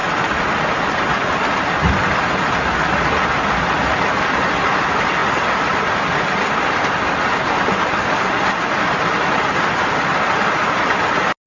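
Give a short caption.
Steady rain falling, an even hiss of drops.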